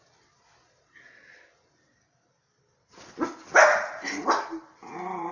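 Small dog barking, a quick run of four or so sharp barks about three seconds in, then a long wavering growl; the dog is frightened of a lighter.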